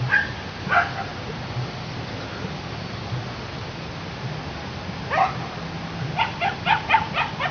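Hunting dogs yelping while chasing a civet: two single yelps near the start, then a quick run of about seven yelps around six and a half seconds in, with a last yelp near the end.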